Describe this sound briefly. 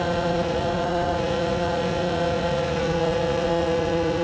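RC model airplane's motor and propeller, heard from a camera on the plane, running at a steady pitch.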